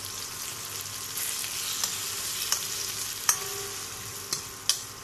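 Chopped tomatoes and browned onions sizzling in oil in a stainless steel kadai as a spatula stirs them, with several sharp clicks of the spatula against the pan.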